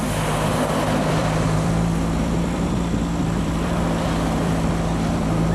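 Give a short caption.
Steady low hum of an idling vehicle engine under surf washing onto the beach.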